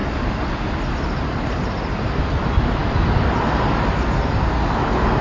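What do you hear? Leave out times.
Steady rush of a shallow stream running over rocks, with a low rumble underneath and a few faint high chirps now and then.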